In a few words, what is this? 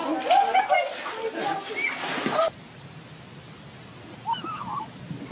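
children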